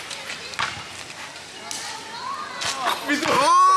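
A basketball dribbled on an asphalt court: a few sharp bounces about a second apart. Near the end a man's loud, drawn-out "oh" takes over as the shot goes up.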